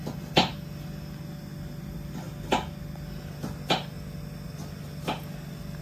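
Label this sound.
clicks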